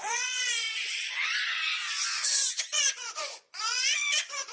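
Baby laughing hard: long, high-pitched squeals of laughter that rise and fall, with a breathy stretch in the middle and a brief break about three and a half seconds in.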